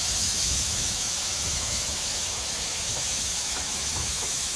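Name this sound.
steam locomotive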